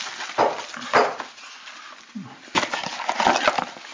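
A small cardboard box being opened by hand, with flaps pulled and scraping and a plastic bag of tools rustling, in a run of irregular tearing, scraping and clicking noises.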